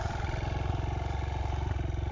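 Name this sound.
dirt bike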